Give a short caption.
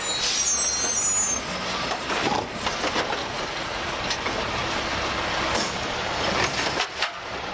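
Automated side-loader garbage truck with a Curbtender body working at the curb: its engine runs and revs up and down as the hydraulic arm grabs and lifts a cart, with air-brake hisses and several clunks.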